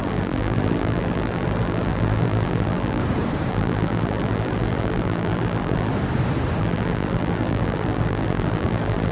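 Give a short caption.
Steady rush of a stream running over rocks.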